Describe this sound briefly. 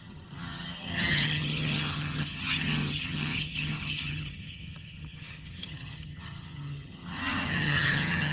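Motocross bike engines revving hard and falling back through gear changes as the bikes ride past on the dirt track, swelling loud several times as they come close and fading as they move off.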